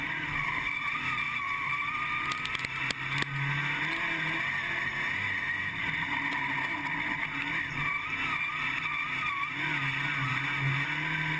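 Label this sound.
race car engine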